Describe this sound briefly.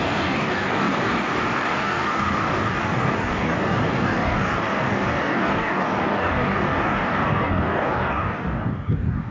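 Freight train of mixed goods wagons (covered wagons, a tank wagon, open wagons) rolling past at speed.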